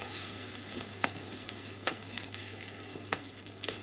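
Freshly poured hot-oil tempering sizzling on gongura chutney in a steel bowl, the hiss dying away as it cools. A metal spoon stirs it in, clinking against the steel bowl a few times.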